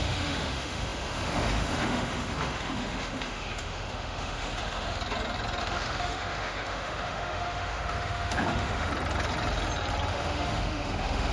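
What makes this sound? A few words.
tractor engine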